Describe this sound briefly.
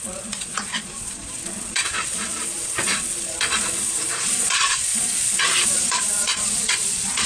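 Butter melting and sizzling in a hot wok while a metal spatula scrapes and clinks against the pan.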